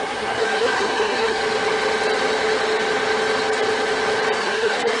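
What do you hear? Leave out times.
Metal lathe running steadily under power, its motor and gearing giving a steady whine over a mechanical rumble as the chuck spins the steel workpiece.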